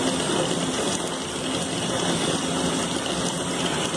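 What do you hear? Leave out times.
Water vending machine dispensing: its pump hums steadily while a stream of water pours from the spout into a plastic jug.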